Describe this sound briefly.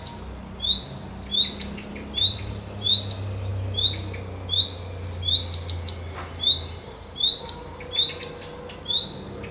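Male common redstart calling.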